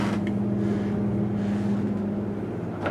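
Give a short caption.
Steady electrical hum of a refrigerator with its door open.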